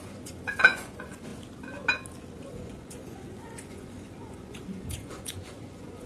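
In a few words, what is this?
eating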